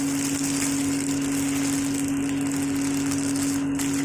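A steady low hum with a faint even hiss, unchanging throughout.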